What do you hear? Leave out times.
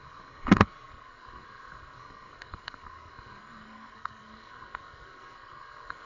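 Steady rushing of a flooded river's turbulent boil churning past a bridge pier.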